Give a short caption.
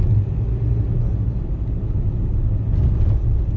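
A car driving on city streets, heard from inside the cabin: a steady low rumble of engine and tyres.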